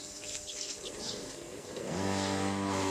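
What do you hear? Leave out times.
Village weavers chattering in short, high chirps over a steady low motor hum.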